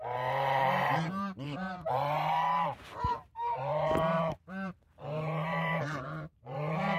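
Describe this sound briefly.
African geese honking loudly and repeatedly.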